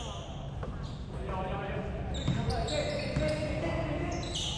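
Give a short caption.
Indoor basketball play in a large echoing gym.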